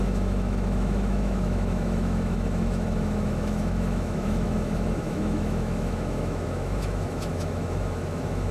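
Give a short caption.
Semi truck's diesel engine running under load as it climbs a gravel grade, heard from inside the cab as a steady low rumble.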